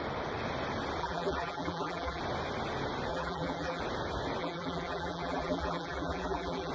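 Waterfall rushing: a steady, even hiss of falling and running water with no breaks.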